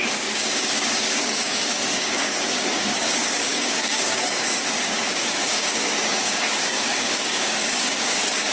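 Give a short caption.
Small dal-and-radish fritters deep-frying in hot oil: a steady sizzle, with a couple of faint clicks.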